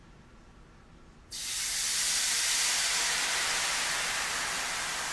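Whiskey poured into a hot cast iron skillet. About one and a half seconds in it hits the pan with a sudden loud hiss and sizzle, which holds and slowly eases as the spirit boils off in steam, deglazing the pan.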